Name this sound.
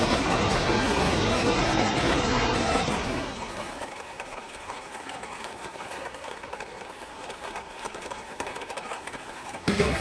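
floodwater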